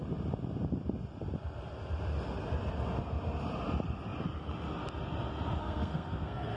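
A steady rush of air noise with a few faint clicks from the phone being handled.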